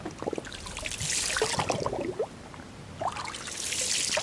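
Water lapping and gurgling against the shore in two washes, each lasting about a second and a half, with small splashes and bubbling.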